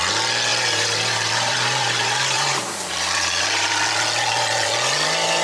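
Prepared off-road vehicle's engine revving hard under load, with a dense rush of noise over it. The revs climb, drop briefly about three seconds in, then climb again near the end.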